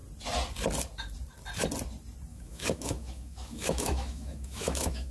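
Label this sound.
knife chopping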